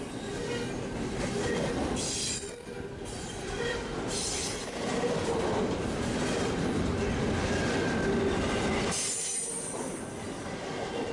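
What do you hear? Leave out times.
Union Pacific double-stack intermodal freight train rolling past at speed: a steady rumble and clatter of steel wheels on rail.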